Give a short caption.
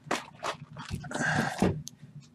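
Sealed cardboard trading-card boxes being handled, set down and stacked on a table: scattered light knocks, taps and rustles.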